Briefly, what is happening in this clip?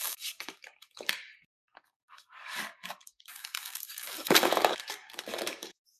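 Plastic shrink-wrap being cut with scissors and torn off a canvas, in loud bursts of tearing and crinkling.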